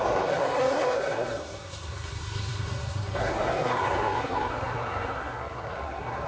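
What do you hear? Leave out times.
Locomotive air horn sounding a series of long blasts, each a chord of several tones, over the low rumble of a passing train.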